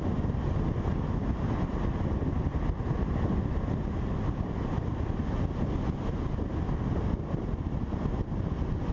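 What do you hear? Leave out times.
Car driving at road speed: a steady, loud rush of road and wind noise, heaviest in the low end.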